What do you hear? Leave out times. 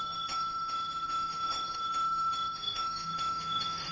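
Temple puja bell ringing continuously and loudly, a steady unbroken ring, as during the deity's ritual bathing. Voices are faintly heard underneath.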